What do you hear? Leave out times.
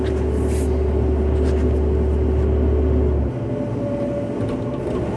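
Cat 311 hydraulic excavator's diesel engine and hydraulics running, heard from inside the cab, with a low drone and a thin steady whine.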